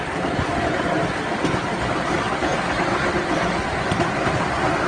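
Running noise of a ride-on miniature train moving along its small-gauge track: a steady rumble and rattle of wheels on rail, with a couple of sharper clicks.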